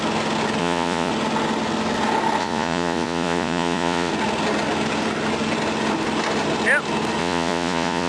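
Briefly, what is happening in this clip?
John Deere 650 compact tractor's small three-cylinder diesel running steadily under load, driving a rotary cutter through dense brush.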